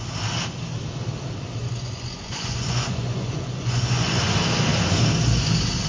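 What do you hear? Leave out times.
Tata truck's diesel engine running under way, heard from inside the cab.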